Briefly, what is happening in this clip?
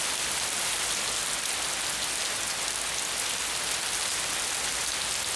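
Steady rain falling, an even hiss with fine drop patter that holds at one level throughout.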